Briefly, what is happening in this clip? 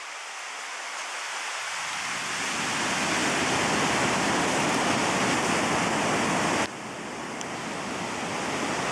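Rushing whitewater of a creek in flood, a steady loud noise of water pouring through rapids.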